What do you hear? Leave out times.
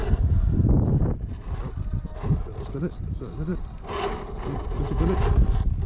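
HPI Venture scale RC rock crawler's electric motor and gears whining in short bursts as it is inched up a steep wet rock, over a constant low rumble.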